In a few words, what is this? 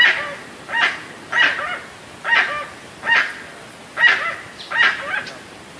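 guan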